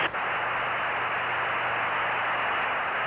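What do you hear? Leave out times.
Static hiss on the Apollo 7 spacecraft-to-ground radio link.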